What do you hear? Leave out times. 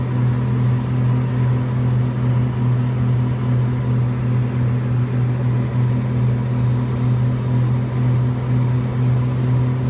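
DHC-6 Twin Otter's Pratt & Whitney PT6A turboprops and propellers droning steadily in cruise, heard inside the cabin, with a low propeller hum and a slight waver in loudness.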